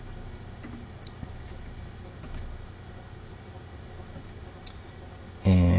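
A few faint, scattered clicks of typing on a computer keyboard, over a low steady background hum. A short voiced sound comes near the end.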